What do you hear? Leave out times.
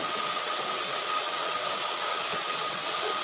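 Canister vacuum cleaner running steadily: a high whine over an even hiss.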